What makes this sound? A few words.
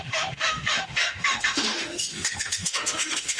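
hammer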